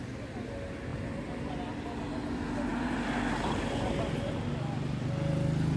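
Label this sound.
vehicle engine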